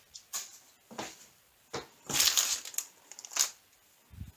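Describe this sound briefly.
Clear plastic packaging being handled in short, quiet rustles.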